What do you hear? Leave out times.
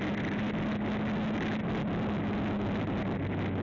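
Suzuki RGV250 two-stroke V-twin racing engine heard close up from its own fairing, running hard at high revs with the pitch stepping through gear changes, mixed with wind rush.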